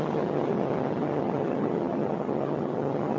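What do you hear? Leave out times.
Sea waves washing on the shore, a steady even rush of noise with no distinct breaks.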